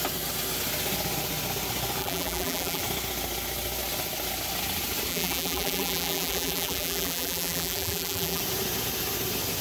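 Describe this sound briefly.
Rotary pressure-washer surface cleaner running over a concrete pad: a steady hiss of high-pressure water jets spinning under the hood, with a steady mechanical hum beneath it.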